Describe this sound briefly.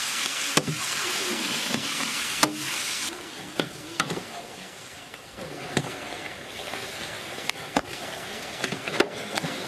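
Raw chicken pieces sizzling in hot spiced oil in a large steel pan as they are stirred with a long paddle. The sizzle is loud and even.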